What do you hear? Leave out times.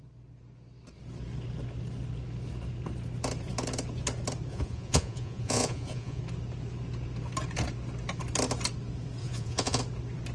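Screwdriver and metal latch parts clicking and clinking as the inside cover plate of a trailer door latch is unscrewed and taken off.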